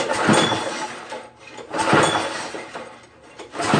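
A Poulan Pro push mower's recoil starter is pulled three times, about every second and a half. Each pull cranks the small engine over without it catching: rigged to run on fuel vapor, the engine is not firing.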